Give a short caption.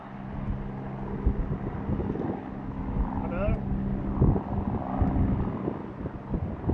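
A steady low engine hum with wind rushing on the microphone.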